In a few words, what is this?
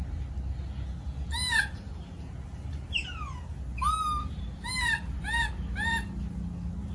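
monkey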